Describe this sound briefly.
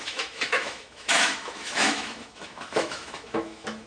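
Knocks, clunks and rustling of plastic cans, jugs and other gear being lifted and set down on a concrete floor as a generator is uncovered.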